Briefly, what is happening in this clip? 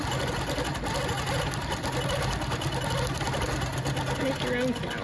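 Longarm quilting machine stitching steadily, its needle and ruler foot moving up and down in a fast, even rhythm as the head is guided along an acrylic ruler.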